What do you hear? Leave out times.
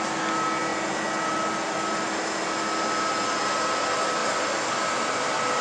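Steady machine-shop hum: running machinery giving an even whir with several steady tones on top.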